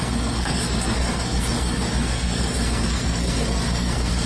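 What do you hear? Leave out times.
A steady, loud motor hum, like a machine or fan running in a workshop, holding an even pitch throughout.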